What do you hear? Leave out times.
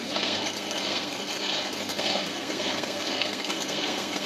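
Stick arc welding: the electrode's arc crackling and sizzling steadily as a straight-line bead is laid on a metal plate, the portable arc welding machine set to 90 amps.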